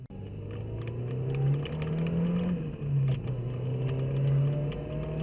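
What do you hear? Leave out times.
Ford Sierra RS Cosworth's turbocharged 2.0-litre four-cylinder engine, heard from inside the cabin, revving hard and dropping back again and again as it pulls through the gears and lifts for corners.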